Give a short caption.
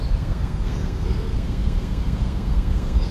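Wind buffeting the microphone as a steady, fluctuating low rumble, with faint scattered bird chirps.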